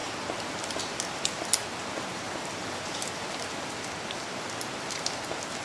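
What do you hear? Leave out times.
Plastic sauce sachet crinkling and crackling in the hands as it is squeezed out, with scattered sharp ticks over a steady hiss.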